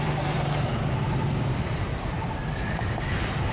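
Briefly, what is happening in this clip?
Outdoor ambience: a steady low hum.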